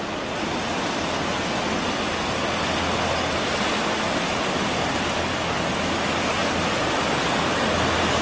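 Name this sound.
ambient noise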